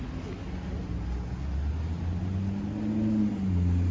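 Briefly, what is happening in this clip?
A car engine running low and loud as it passes on the street.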